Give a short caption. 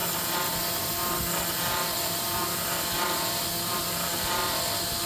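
CNC router spindle turning a thread mill that cuts M6×1 threads into an aluminium plate: a steady whine of several tones over a constant hiss.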